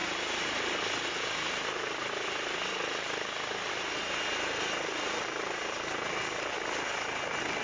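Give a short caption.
Eurocopter EC135 air ambulance helicopter at full power on the pad, its twin turbines whining steadily over the rush of the turning rotor.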